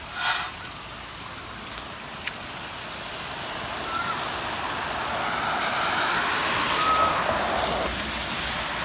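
Tyre hiss of a vehicle passing on a wet road, swelling from about three and a half seconds in and easing off near the end, with a few short bird chirps over it.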